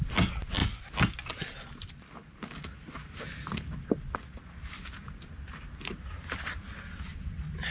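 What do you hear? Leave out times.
Pick mattock striking into rocky soil: a string of sharp, irregular chops and knocks, some in quick pairs, with short pauses between.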